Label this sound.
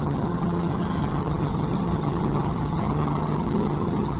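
diesel engine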